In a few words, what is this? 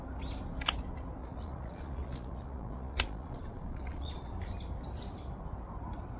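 scissors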